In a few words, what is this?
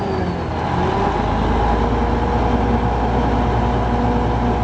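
diesel engine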